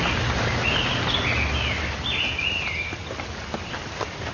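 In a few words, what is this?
rain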